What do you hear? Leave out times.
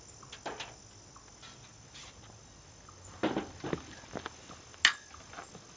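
Folding metal camp table being opened and set up on a paver patio: scattered clicks, knocks and rattles of its legs and top.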